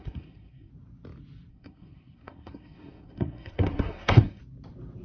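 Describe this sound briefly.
Hardcover picture book being handled: soft rustles and light taps as it is tilted and turned.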